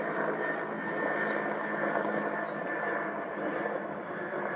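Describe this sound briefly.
Aircraft engines running steadily: a loud, dense roar with a steady high whine running through it.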